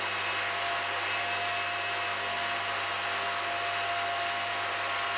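Rotax 582 two-stroke twin engine and propeller of a Kitfox running steadily at a constant speed, warming up after a cold start in sub-zero temperatures.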